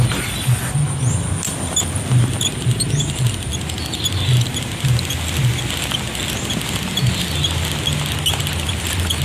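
Baitcasting reel being cranked to retrieve a lure, giving off a light run of small ticks, with one sharp click about one and a half seconds in and soft handling and rustling thumps throughout.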